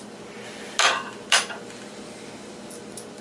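Two sharp clinks of a small hand tool knocking on a hard workbench surface, about half a second apart, the first louder.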